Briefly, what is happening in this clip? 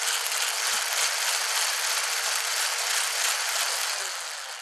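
Electric mixer with a wire whisk running steadily in a glass bowl, whipping egg whites into meringue as sugar is added: a constant motor hum with the whir of the whisk.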